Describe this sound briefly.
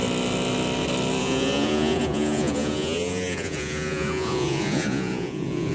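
Off-road dirt bikes and a quad bike passing on a dirt track, engines revving up and down through the gears.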